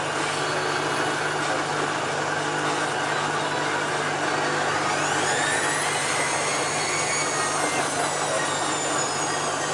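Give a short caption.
Whirlpool AWM5145 front-loading washing machine on its spin cycle: a steady running noise from the drum and motor.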